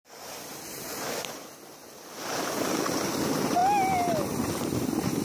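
A sled sliding over snow: a rough, steady rushing scrape with wind on the microphone, louder from about two and a half seconds in. About four seconds in there is a short cry that rises and falls.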